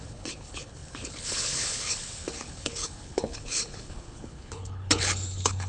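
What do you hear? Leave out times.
A steel ladle stirring and scraping in a steel kadai as milk is added a little at a time to a sizzling butter-and-flour roux for white sauce.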